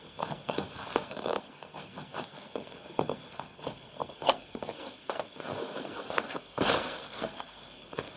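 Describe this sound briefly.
Hands handling a mink coat's sleeve, lining and a plastic ruler while a line is drawn in pencil: scattered soft rustles, scratches and light taps.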